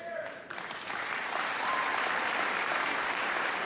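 Large audience applauding, the clapping swelling up about a second in and then holding steady.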